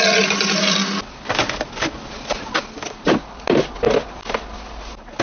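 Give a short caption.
Packaged goods being handled and set into plastic storage bins and onto shelves: crinkling wrappers, taps and scrapes in quick succession.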